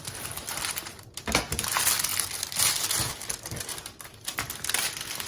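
Diamond painting canvas with its plastic cover film crinkling as hands press and smooth it, working the corners flat.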